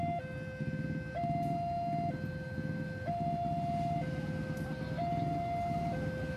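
Railway level-crossing warning alarm sounding a steady two-tone signal, high and low tones alternating about once a second, warning of an approaching train. A low engine rumble runs underneath.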